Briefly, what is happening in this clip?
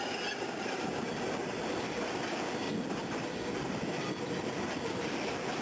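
A freight train's wagons rolling past close by: steady, loud wheel-on-rail noise, with a few brief high wheel squeals.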